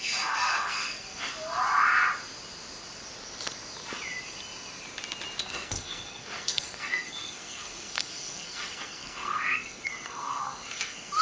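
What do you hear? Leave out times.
Birds calling on a nature documentary's soundtrack, heard through a TV's speakers.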